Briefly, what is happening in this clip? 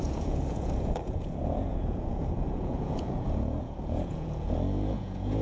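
ATV engine running under load while the machine is ridden over rough, rutted ground, the revs rising and falling with the throttle, with occasional scrapes and rattles.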